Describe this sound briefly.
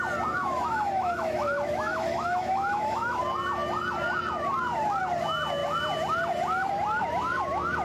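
Fire truck sirens sounding at a fire scene.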